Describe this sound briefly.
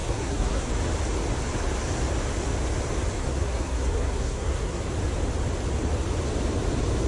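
Surf breaking and washing over a rocky shore: a steady, unbroken rush with a deep rumble underneath.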